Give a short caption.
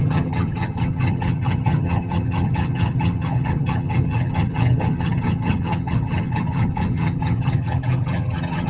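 1994 Ford Mustang SVT Cobra's 5.0-litre V8, fitted with a Steeda 19 camshaft, idling cold with a steady, even exhaust pulse and no revving.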